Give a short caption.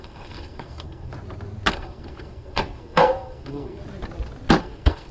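Plastic fairing panels of a Honda CBR150R being pressed, tapped and snapped back into place by hand.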